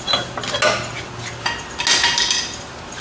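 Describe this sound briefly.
Drive belts being pried off the pulley of a Concrete Genie concrete grinder by hand, with scattered metal knocks and clinks.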